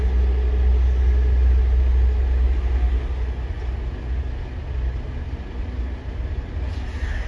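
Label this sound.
diesel engine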